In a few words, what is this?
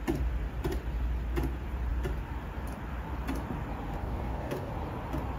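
ticking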